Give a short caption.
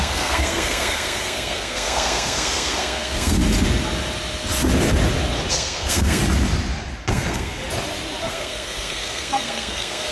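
A gymnast bouncing on a trampoline.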